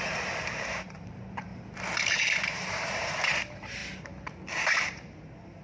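Hands rubbing and rustling through the leaves and branches of a bonsai fig and its plastic tie string, in a few scraping bursts with the loudest about halfway through.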